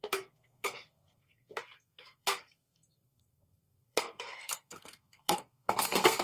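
A spoon tapping and scraping ground nut mixture out of a food processor bowl: a string of sharp clicks, a pause, then a denser, louder clatter of the bowl being handled and set back on the processor base near the end.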